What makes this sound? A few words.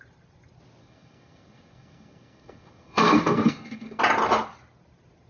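burp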